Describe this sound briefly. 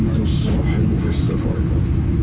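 Steady low rumble of an airliner moving on the ground, heard from inside the passenger cabin: engine noise and wheel rumble at an even level.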